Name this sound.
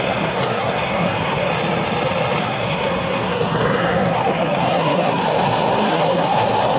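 gas torch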